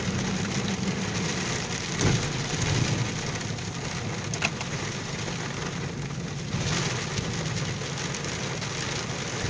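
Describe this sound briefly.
Rain hitting a car's windshield and roof, heard from inside the moving car over the steady low rumble of the drive. A few sharper thumps stand out.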